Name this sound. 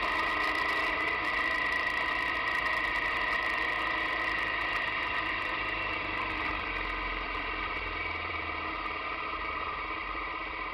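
motorcycle engine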